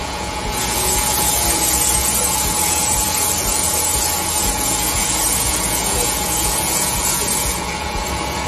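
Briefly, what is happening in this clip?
Electroweld 15 kVA handheld resistance welder in seam welding mode, its copper electrode working a thin steel strip.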